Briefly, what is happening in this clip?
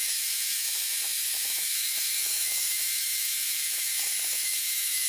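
Homemade scroll saw running steadily as its blade saws through wood, a high mechanical whine that jumps slightly in pitch a few times.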